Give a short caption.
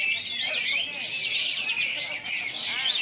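Dense, rapid chirping and chattering from a caged kapas tembak songbird among other caged contest birds, many fast overlapping calls with no break.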